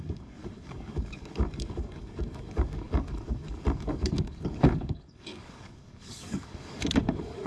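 Irregular knocks, thumps and clatter of gear being handled aboard a plastic fishing kayak. About three-quarters of the way in, a steady hum starts and holds.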